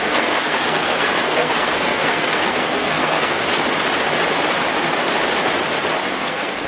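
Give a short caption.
Steady rain, an even hiss with no single drops or other events standing out.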